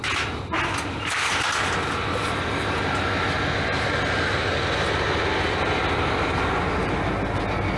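A few crunching footsteps on dry, sandy ground, then a steady rumble of a van engine idling.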